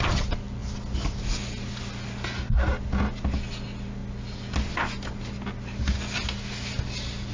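Pages of a paperback colouring book being turned by hand: several short paper swishes and rustles, with a sharp thump about two and a half seconds in, the loudest sound.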